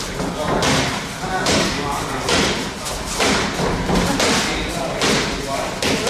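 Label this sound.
boxing punches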